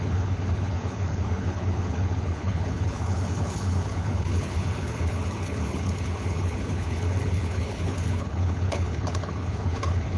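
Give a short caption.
Steady low rumble, like a running motor or burner, heard throughout.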